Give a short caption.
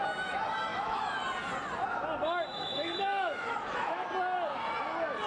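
Crowd of spectators and coaches in a gym, many voices shouting and talking over one another.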